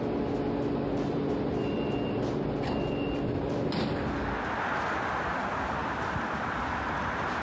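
Subway sliding doors closing over a steady low electrical hum: two short high warning beeps about one and a half and two and a half seconds in, then the doors shut with a sharp knock about three and a half seconds in. After that, steady road traffic noise.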